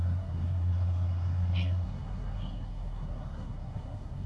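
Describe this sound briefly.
Outdoor ambience.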